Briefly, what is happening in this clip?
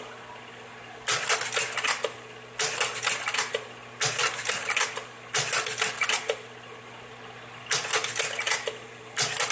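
Kodak Carousel 650H slide projector's slide-change mechanism clattering.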